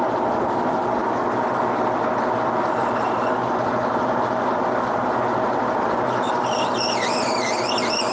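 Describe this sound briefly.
Metal lathe running, with the cutting tool squealing against the spinning workpiece as it is fed in by hand.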